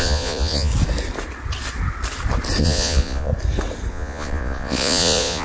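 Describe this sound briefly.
Handheld walking noise: a low rumble of movement on the microphone.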